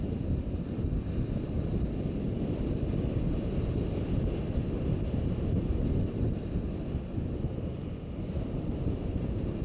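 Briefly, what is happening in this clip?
Wind rushing over the camera microphone of a paraglider in flight, a steady low rumble.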